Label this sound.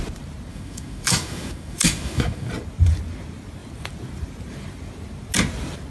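slime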